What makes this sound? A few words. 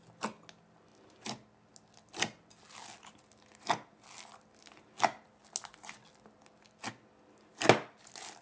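slime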